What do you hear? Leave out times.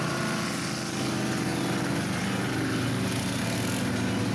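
Big-block V8 of a lifted Chevy mud truck running and revving as it drives through mud, its pitch rising and falling.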